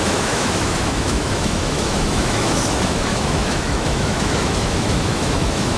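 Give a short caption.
Ocean surf breaking and washing around the shore in a steady rush, with strong wind buffeting the microphone.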